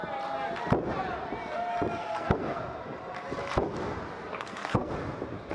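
Four sharp smacks about a second and a half apart, a wrestler's blows landing on his downed opponent's back in the ring, over shouting from the crowd.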